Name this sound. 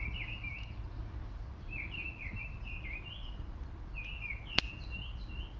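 bird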